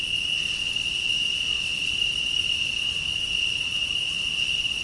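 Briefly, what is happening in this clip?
Crickets singing in a steady, unbroken high trill.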